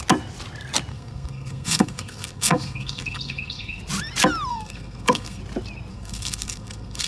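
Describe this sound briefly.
Knife blade striking and splitting a fresh bamboo shoot as it is cut and peeled, about six sharp chops at uneven gaps.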